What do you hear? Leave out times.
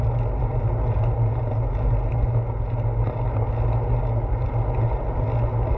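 Steady loud wind rumble on a handlebar-mounted GoPro Hero 4 while a bicycle rides along a concrete path, mixed with riding noise from the bike.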